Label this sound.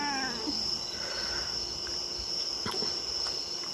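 cat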